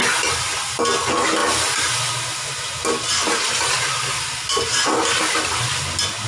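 Chicken pieces sizzling as they fry in oil in an aluminium pot, stirred with a metal spatula that scrapes and clinks against the pot several times, each stroke ringing briefly.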